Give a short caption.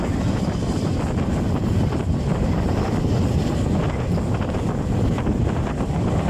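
Wind buffeting the microphone and a steady low rumble of a passenger carriage rolling along the track, heard from an open door of a moving steam-hauled train.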